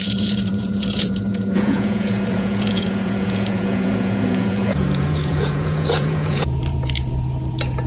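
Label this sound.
dosa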